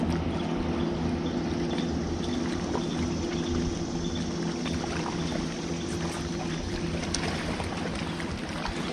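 Water lapping and trickling against a boat hull, over a steady low hum.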